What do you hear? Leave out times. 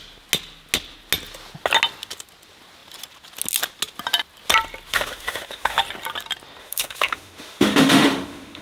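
Split firewood and kindling being broken small and laid into the firebox of a small stainless-steel wood-burning stove: irregular sharp wooden knocks and clatters with a few metallic clinks.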